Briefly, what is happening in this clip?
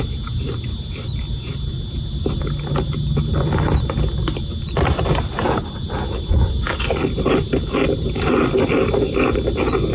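Close chewing of a crunchy fried pork rind, quiet crackling crunches.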